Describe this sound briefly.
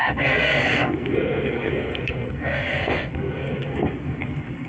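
Close-miked eating: chewing with several loud breaths in and out through the mouth.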